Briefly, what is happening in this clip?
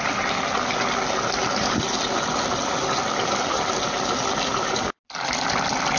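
A pot of meat curry simmering on a gas stove: a steady bubbling hiss with a faint crackle.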